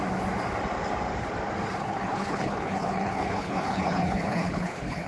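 A train running nearby: a steady rumble with a low hum, easing off a little near the end.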